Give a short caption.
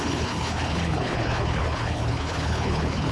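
Paper and plastic phone packaging rustling and being handled: a paper sleeve, a clear silicone case and a charger are taken from the box. Under it runs a steady low rumble.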